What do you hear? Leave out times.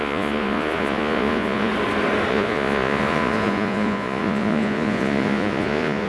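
Freight train of gas tank wagons rolling past on the rails.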